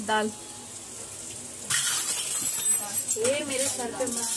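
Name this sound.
frying oil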